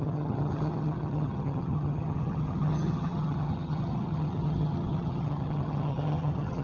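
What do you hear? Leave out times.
Street traffic.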